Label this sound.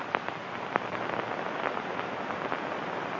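film noise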